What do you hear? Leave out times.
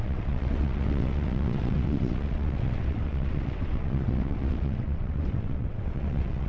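Wind buffeting a GoPro action camera's microphone on a bicycle speeding downhill: a steady low rumbling rush that does not let up.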